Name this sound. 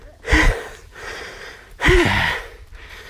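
breathing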